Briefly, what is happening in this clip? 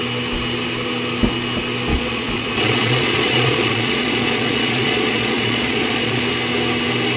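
Countertop electric blender switched on.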